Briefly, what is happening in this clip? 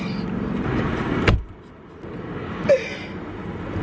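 Steady low hum of a car's cabin with the engine idling, broken by several sharp knocks and rustles as a disposable paper face mask is handled and put on close to the phone's microphone.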